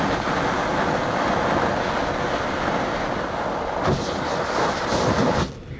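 A burning black-powder fuse hisses steadily, then a black-powder charge goes off with a sharp bang a little over four seconds in, followed by a weaker second burst about a second and a half later.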